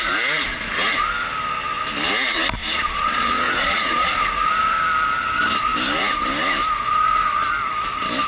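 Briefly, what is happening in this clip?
Dirt bike engine revving up and down under changing throttle on a trail ride.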